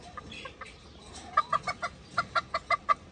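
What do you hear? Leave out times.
Chickens clucking in quick runs of short calls, a rooster and hen close by.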